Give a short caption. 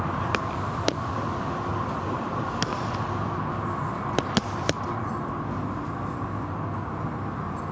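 Automatic car wash heard from inside the car: a steady rushing of wash machinery and water against the car.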